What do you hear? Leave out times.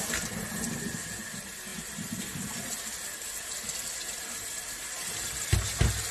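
Kitchen tap running into a stainless steel sink as salted eggplant slices are rinsed by hand in a colander and bowl. A few short dull knocks come through.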